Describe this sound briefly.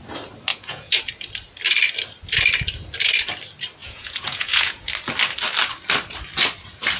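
Hand-tool work on an engine's flywheel bolts: scattered metallic clicks, clinks and scraping from a ratchet wrench and bolts being handled.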